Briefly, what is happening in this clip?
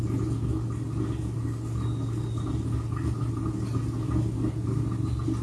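Steady low hum with a faint rumble, unchanging throughout, like a running kitchen appliance.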